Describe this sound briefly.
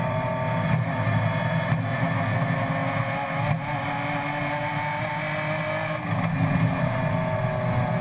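BMW M3 race car engine running hard at high revs, heard from inside the stripped, roll-caged cabin.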